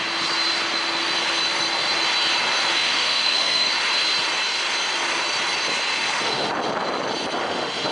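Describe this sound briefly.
Boeing 747-400 freighter's four turbofan engines at high thrust as the jet rolls down the runway past and away from the listener.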